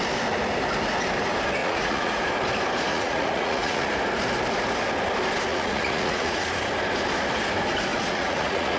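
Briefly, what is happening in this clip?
Intermodal freight train's container wagons rolling past at close range: a loud, steady rumble with a quick clatter of wheels over the rails and a faint high wheel squeal.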